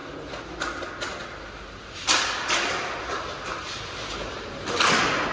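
Inline hockey play on a plastic tile rink: sharp clacks of sticks and puck, the loudest about two seconds in, then a short rushing burst near the end as players crowd the goal.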